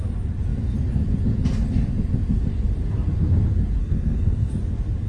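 Steady low rumble of a moving passenger train heard from inside a soft sleeper coach: the wheels running on the rails, with a single faint click about one and a half seconds in.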